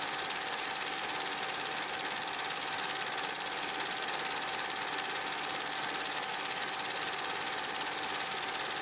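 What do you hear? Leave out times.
Steady mechanical whirring with a constant high whine above it, unchanging and without separate knocks or puffs.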